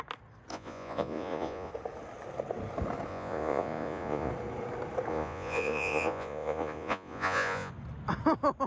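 Skateboard wheels rolling on concrete with a steady rumble, then a sharp crack of the tail popping a hard flip a little past six and a half seconds in and a louder clatter of the board landing just after. A few clicks of the board being set down and pushed come first.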